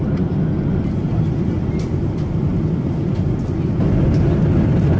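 Steady low rumble of a vehicle in motion, growing louder about three and a half seconds in.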